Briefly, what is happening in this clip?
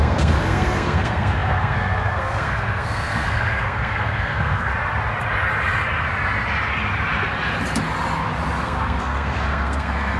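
Steady low background rumble with a few faint clicks scattered through it.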